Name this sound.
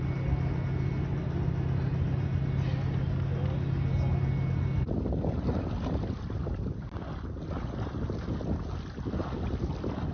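wind and water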